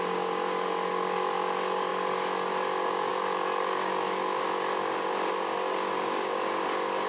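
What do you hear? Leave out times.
2019 Yamaha 6 hp four-stroke outboard motor being throttled up.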